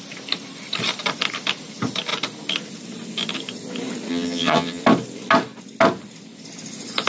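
Knocks on the timber planks of a wooden boat being built: faint scattered taps and clicks, then four sharp loud knocks about half a second apart a little past the middle, and a couple of light clicks near the end.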